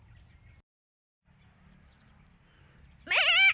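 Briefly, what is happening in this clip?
Outdoor scrub ambience: a high, steady insect drone with faint bird chirps.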